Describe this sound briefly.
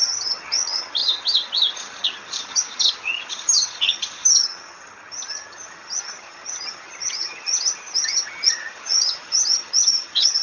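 White-spotted bluethroat singing.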